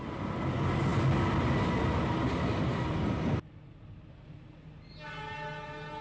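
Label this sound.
train horn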